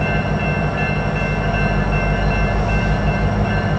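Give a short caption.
EMD SD70M-2 diesel-electric locomotive of a CN freight train approaching at walking pace, its engine running and growing steadily louder as it draws near. Steady high-pitched tones ring over the engine throughout.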